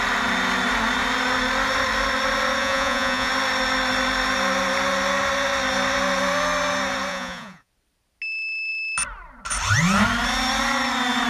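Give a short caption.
Steady buzzing whine of a 250-size quadcopter's four MultiStar 2150 Kv brushless motors spinning Gemfan 5-inch props, heard from the onboard camera, its pitch wavering up and down with throttle.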